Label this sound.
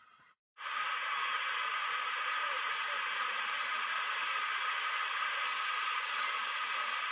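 hiss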